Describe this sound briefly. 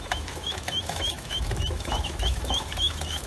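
Baby chicks and ducklings peeping: many short, high peeps in quick runs, fairly faint.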